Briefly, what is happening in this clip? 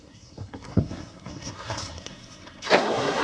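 Water splashing: a few short knocks.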